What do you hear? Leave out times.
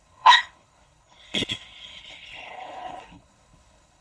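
Two-week-old puppies vocalising: three short, sharp yelps.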